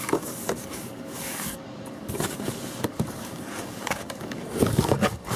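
A cardboard box being opened and handled by hand: flaps scraping and rustling with scattered clicks, and a run of louder knocks and bumps near the end.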